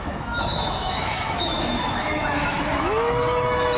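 Roller skate wheels squeaking on a wooden gym floor: several short high squeaks over the hall's crowd noise. A long held call from a voice starts about three seconds in.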